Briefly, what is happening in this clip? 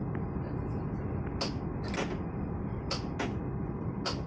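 Sharp mechanical clicks, about ten of them at uneven intervals, from an Airbus A330-200 business-class lie-flat seat and its controls as the seat finishes converting from a flat bed back into a seat.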